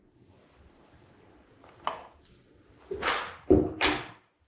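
A large printed circuit board being slid across a plastic cutting mat and set down: a short scrape about two seconds in, then a longer scrape and two sharper knocks about three to four seconds in, the loudest near three and a half seconds.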